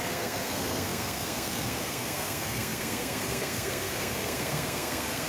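The Rain Vortex, a tall indoor waterfall, pouring down in a steady, loud rush of falling water.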